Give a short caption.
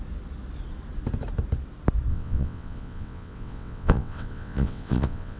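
A metal frying pan being handled and turned over, knocking and clinking lightly several times, sometimes in quick little clusters, over a steady low background rumble.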